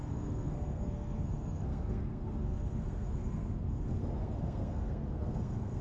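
Steady low rumble of a car driving, road and wind noise, with a faint high whine throughout.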